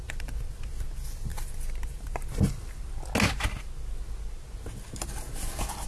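Art supplies being handled on a paper sketchbook: faint taps and rustles, a soft knock about two and a half seconds in and a sharper, louder clack about a second later.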